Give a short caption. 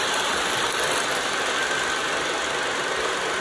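O gauge model trains running on the layout: a steady rumble of wheels rolling on the track, mixed with the running sound of a diesel locomotive.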